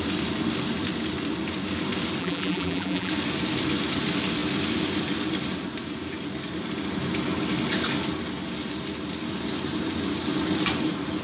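Green beans, carrot and mushrooms sizzling in a stainless steel wok as a metal spatula stirs them, with a few sharp clinks of the spatula against the wok.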